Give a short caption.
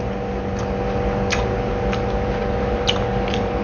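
A steady hum from a room appliance, with a few faint, sharp clicks from someone eating.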